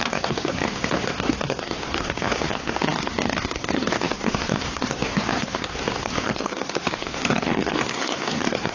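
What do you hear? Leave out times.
Heavy rain falling steadily, a dense patter of drops striking close by.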